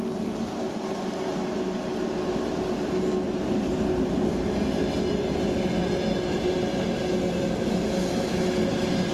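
Twin-section 2M62U diesel locomotive passing close by with its two-stroke diesel engines running, then its train of coaches and flat wagons rolling past with a steady rumble of wheels on rails. A faint high ringing from the wheels joins about three and a half seconds in.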